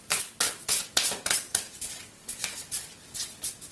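A deck of tarot cards shuffled by hand: a run of irregular soft slaps and clicks as the cards are pushed from hand to hand, stronger in the first two seconds and lighter after.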